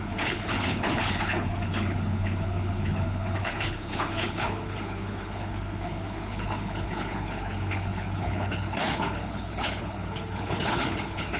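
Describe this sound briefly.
Small tracked excavator's diesel engine running steadily under load, with frequent clanks and knocks from the machine as it spreads and levels loose earth for a road repair.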